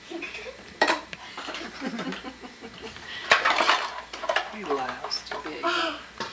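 Plastic bowls and containers clattering and knocking in a wooden kitchen drawer as a toddler rummages through them, with a few sharp knocks, mixed with the toddler's babbling.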